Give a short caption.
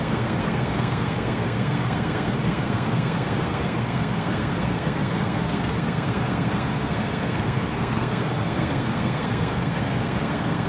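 Steady drone of an aircraft in flight, heard from inside the cabin: engine and airflow noise holding at a constant loud level throughout.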